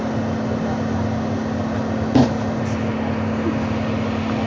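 A single sharp knock about two and a half seconds in, over a steady low electrical hum.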